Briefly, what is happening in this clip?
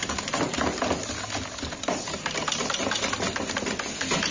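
Wire balloon whisk beating a thick cashew batter in a stainless steel bowl: a fast, steady run of clicks and scrapes as the wires strike the metal bowl.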